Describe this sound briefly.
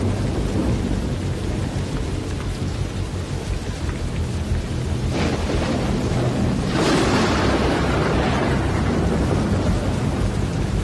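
Tornado wind noise: a continuous heavy rumble with a rushing hiss.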